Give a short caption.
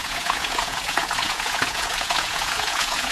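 Water rushing steadily over rocks.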